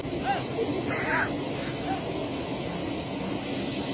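Brief, indistinct voices over a steady, noisy background.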